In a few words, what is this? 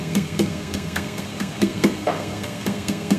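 mortar and pestle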